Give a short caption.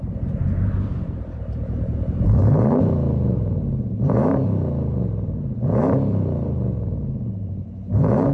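Dodge Ram 1500 V8 heard through a 3-inch cat-back exhaust with an X-pipe and twin round-body mufflers, running with a steady low rumble.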